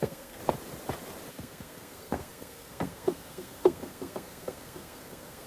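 A series of soft knocks, evenly spaced at about two a second at first, then coming in irregular clusters, the loudest about three and a half seconds in.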